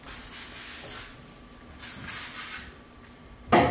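An aerosol spray can sprayed in two hissing bursts of about a second each, followed near the end by a single sharp knock.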